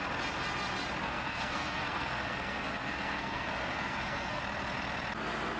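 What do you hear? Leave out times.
Tractor engines running in a slow convoy, with horns honking.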